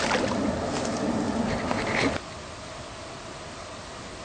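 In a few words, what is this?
rustling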